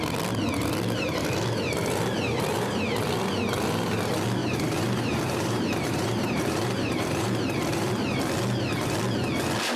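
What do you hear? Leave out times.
Supercharged Pro Mod drag car engine.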